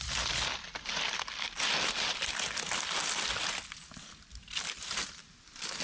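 Dry fallen leaves crackling and rustling in several uneven bursts, with a few sharp crackles, as gloved hands and a knife dig through leaf litter around a mushroom.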